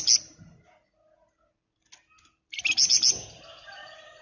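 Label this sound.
songbird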